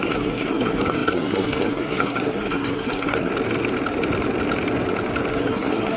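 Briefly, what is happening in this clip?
Steady wind and road rumble picked up by a camera mounted on a bicycle's handlebar while riding uphill, with a few sharp small clicks and rattles from the bike.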